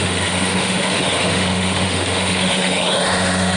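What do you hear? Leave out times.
Kubota rice combine harvester running under load as it cuts. Its steady engine drone grows louder as the machine comes closer.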